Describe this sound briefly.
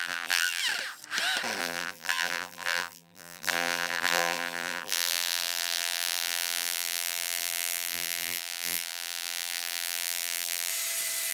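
Electric hand drill run in short bursts, speeding up and slowing down as it bores holes through a knife's wooden handle scales.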